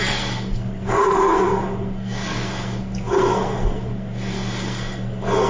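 A man taking slow, deep breaths in and out, the longest about half a second in, with a faint steady electrical hum underneath.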